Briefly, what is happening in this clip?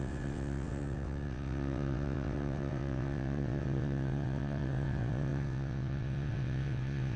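ATV engine running steadily under way on a dirt trail, with wind and tyre noise.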